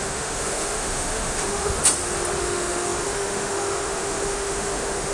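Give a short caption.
Steady hiss of water spraying from a handheld shower head onto a wet dog's fur, over a steady hum.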